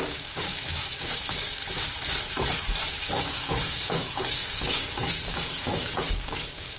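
Chopped red onion, ginger, garlic and chillies sizzling in hot oil in a black wok as a spatula stirs them. The spatula scrapes and knocks against the pan irregularly, about twice a second, over a steady hiss.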